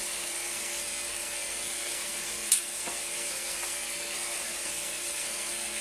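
A steady machine hum and hiss, like a small motor running. Almost two and a half seconds in, a spoon clinks sharply on a bowl, followed by two fainter taps.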